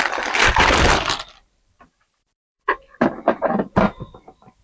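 Plastic parts of a baby-bottle sterilizer being handled and fitted together: a rustling clatter, then a run of sharp plastic clicks and knocks, the loudest about four seconds in, as the white cover goes on over the gray part.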